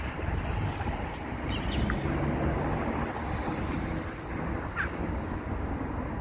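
Outdoor ambience: a steady low rumble with a faint hum through the middle, and a few short, faint bird chirps.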